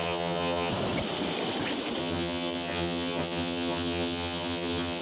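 Footsteps on a stony dirt trail, heard as scattered irregular ticks, over a steady high-pitched hiss.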